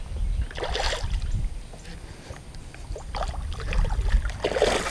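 Wind buffeting the microphone, with water splashing twice, about a second in and near the end, as a small bass is reeled to the side of the boat.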